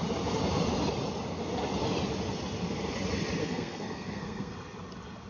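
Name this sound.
train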